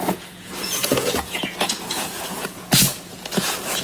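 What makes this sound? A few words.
packaging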